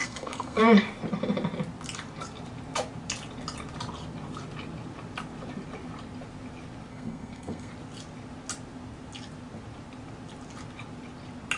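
Close-miked eating of a Hot Cheetos-crusted fried turkey leg covered in melted cheese: biting and chewing, with wet mouth noises and sharp little crackles scattered throughout. There is a short hummed vocal sound about half a second in.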